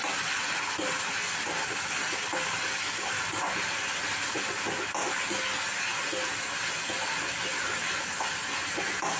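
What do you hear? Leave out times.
Chopped tomatoes, onion and green chillies sizzling in oil in a non-stick kadhai as a steel spatula stirs them.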